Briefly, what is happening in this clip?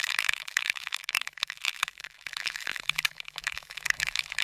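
Dense, irregular crackling of rain and waterfall spray striking a GoPro's waterproof housing, over a steady rushing hiss of falling water.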